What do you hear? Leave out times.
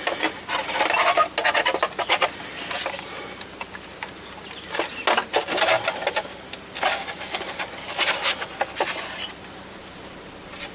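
Steel parts being handled and fitted together at a workbench: scattered clinks and rattles.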